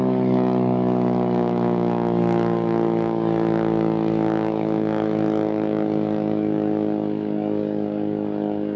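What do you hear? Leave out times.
Racing motorcycle engine running hard on a land-speed run across the salt flats, a steady high-revving note whose pitch slowly falls.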